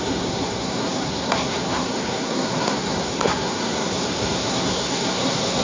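Steady woodland background hiss with a faint high-pitched insect drone, broken by four small sharp clicks, the loudest about three and a half seconds in.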